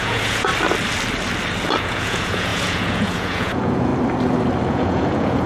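Fish frying in a pan with a steady sizzle, and two sharp clicks of a utensil against the pan, about one second apart. The sizzling cuts off abruptly about three and a half seconds in, leaving a duller, quieter hiss.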